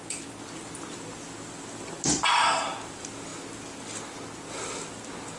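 A soda can put down on a wooden table with one sharp knock about two seconds in, followed by a short rustle. Otherwise quiet room tone with a few small handling ticks.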